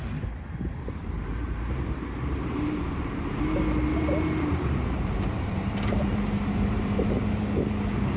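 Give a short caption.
Heavy diesel engines of a DISD DS300N wheel loader and a loaded dump truck running hard under load as the loader tows the truck out of soft sand where it is stuck.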